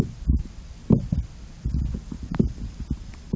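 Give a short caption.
Muffled low rumble with irregular soft thumps: handling and water noise on a cell phone's microphone sealed inside a waterproof pouch underwater.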